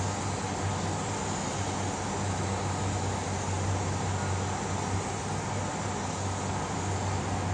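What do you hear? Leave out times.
Compressed-air spray gun hissing steadily as paint is sprayed onto a car body, over the steady hum of a spray booth's ventilation fans.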